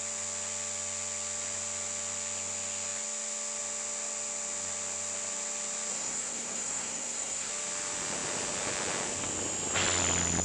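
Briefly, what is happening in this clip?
Align T-REX 500 electric RC helicopter in flight, heard from a camera on its nose: a steady high-pitched whine from the motor and drivetrain under the rotor noise.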